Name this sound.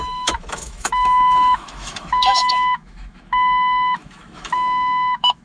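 warning chime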